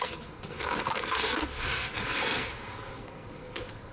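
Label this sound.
keys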